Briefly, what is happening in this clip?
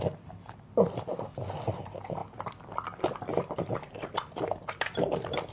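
French bulldog licking and smacking its lips and eating noodles, an irregular run of short wet smacks and clicks.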